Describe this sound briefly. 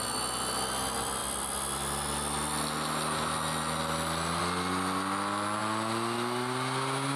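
Stanley FatMax FME440K 480 W random orbital sander running unloaded in the air.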